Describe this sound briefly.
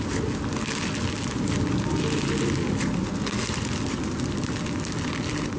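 Blue Bingsu bead slime being squeezed and kneaded by hand, its beads crackling and popping in a dense, continuous run of crunches.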